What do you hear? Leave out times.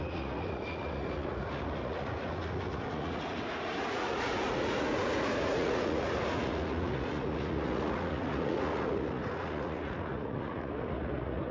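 Military fighter jet engines running through low passes.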